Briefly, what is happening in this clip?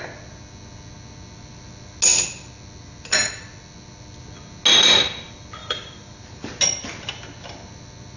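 Irregular sharp metallic clanks, about eight of them.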